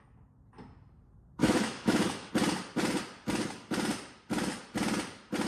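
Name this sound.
impact wrench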